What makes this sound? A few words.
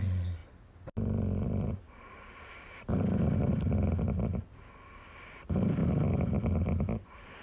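dog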